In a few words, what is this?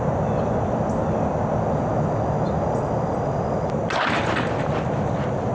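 knock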